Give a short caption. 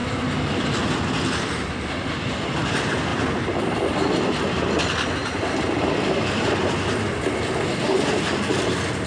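Freight train hopper wagons rolling past close by.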